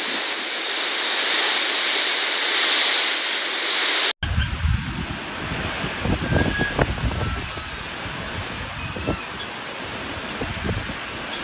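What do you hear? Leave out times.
Cyclone-force wind and torrential rain.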